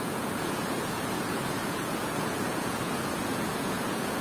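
Steady rush of water pouring over a concrete dam spillway and churning in the fast current below it.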